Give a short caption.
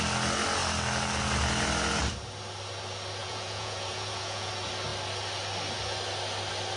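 Ryobi 18V brushless one-handed reciprocating saw ripping lengthwise along a treated pine stud.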